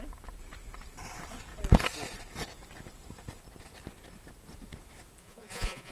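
A horse shifting its hooves on a dirt yard, with small scuffs throughout and one sharp knock about one and a half seconds in, the loudest sound.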